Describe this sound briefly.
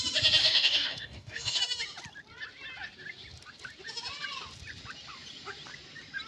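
Young teetar partridges calling.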